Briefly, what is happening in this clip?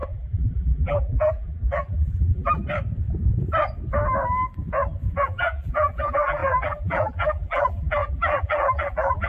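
Beagles barking on a scent trail, giving short, quick barks in runs.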